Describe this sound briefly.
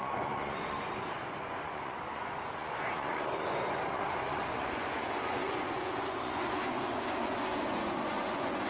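Airbus A330 airliner's jet engines on final approach with landing gear down: a steady rumble that grows louder as the plane comes closer, with a faint whine at times.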